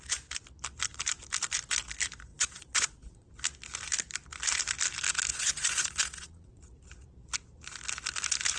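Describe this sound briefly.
Two MoYu WeiLong WR M plastic 3x3 speed cubes, one of them lubed with Angstrom lube, turned fast by hand one after the other so their turning sounds can be compared.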